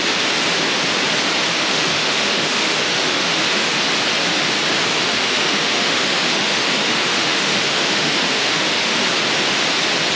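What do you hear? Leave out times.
Waterfall rushing steadily as it cascades over rock ledges in a narrow gorge.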